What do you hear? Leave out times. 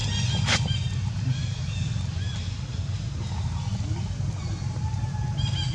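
Baby macaque giving short, high-pitched squeaky calls in a few bursts, over a low steady rumble.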